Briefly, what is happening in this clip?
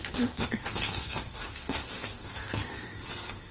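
Two cats playing: a run of irregular taps, scratches and scuffles.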